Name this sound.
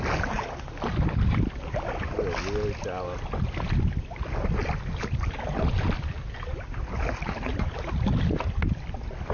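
kayak paddle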